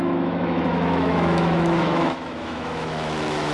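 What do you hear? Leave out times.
Boeing B-29 Superfortress's four Wright R-3350 radial engines running at takeoff power, a loud multi-engine drone as the bomber climbs overhead.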